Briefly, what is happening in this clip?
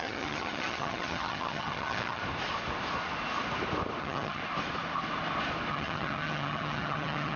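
Freight train of empty flat wagons behind a Medway Siemens Vectron electric locomotive passing through the station: steady rumble of wheels clattering over the track, with some wheel squeal.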